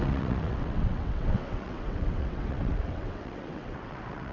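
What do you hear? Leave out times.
Heavy rain and gusting wind, with the wind buffeting the microphone.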